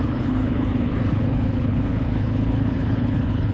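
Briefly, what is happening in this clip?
ATV engine running steadily, heard from the quad that carries the camera, with other quads' engines close by.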